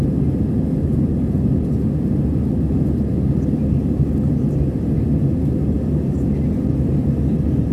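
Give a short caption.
Steady low rumble of an Airbus A320-214 in flight heard inside the cabin: its CFM56-5B turbofan engines and the rush of air along the fuselage during the climb out through cloud.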